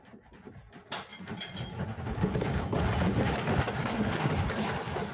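A house shaking in a magnitude 7.0 earthquake, heard through a Ring indoor camera's microphone: a sharp knock about half a second in, then a loud rumble and dense rattling of the room and its contents that builds and holds.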